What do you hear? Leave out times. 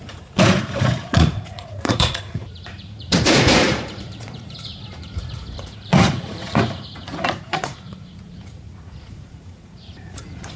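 Stunt scooters doing tricks on asphalt: a series of sharp clacks as the deck and wheels land and strike a low box ledge, about seven in all.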